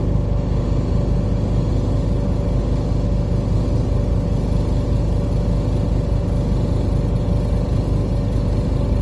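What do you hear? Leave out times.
Route bus engine running steadily, heard from inside the passenger cabin, with no revving.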